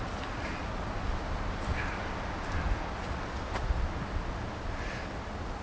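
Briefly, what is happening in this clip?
Footsteps crunching on dry leaf litter, with a steady low rumble of wind on the microphone and a few faint clicks.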